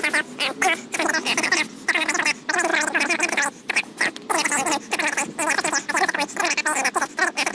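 A man's speech played fast-forward, sped up into rapid, high-pitched chipmunk-like chatter. Normal-speed speech returns just after it ends.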